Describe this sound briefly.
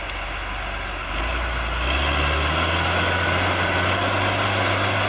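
Farm tractor's diesel engine working under load, pulling a short disc harrow, coming closer and growing steadily louder.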